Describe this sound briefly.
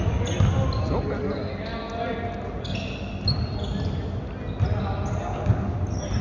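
Basketball game on a hardwood court in an echoing gym: the ball bouncing, with short high-pitched sneaker squeaks scattered throughout as players run and cut.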